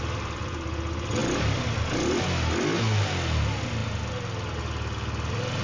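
Scooter engine running, revved up and down several times by throttle blips between about one and a half and three seconds in, then back to a steady idle. The mechanic suspects a faulty carburettor accelerator pump.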